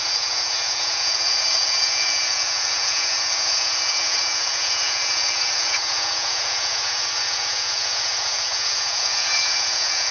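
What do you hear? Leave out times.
Large sawmill band saw ripping lengthwise through a rain tree log: a steady, loud, high-pitched hiss of the blade in the wood.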